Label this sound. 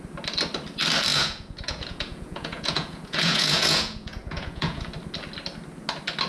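impact wrench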